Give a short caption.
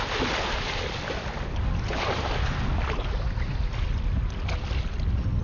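Legs wading and splashing through shallow water.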